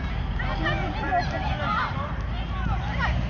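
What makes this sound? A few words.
football kick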